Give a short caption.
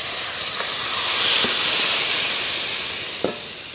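Hot oil in a wok sizzling loudly as taro-and-lentil curry with fish heads is poured onto a tempering of spices.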